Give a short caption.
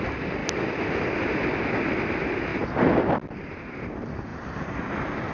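Steady wind rush on a helmet-mounted camera's microphone as a bicycle is ridden along a road.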